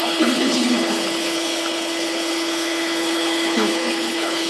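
Steady electrical hum at one constant pitch from the lab's test equipment, with fainter steady overtones above it.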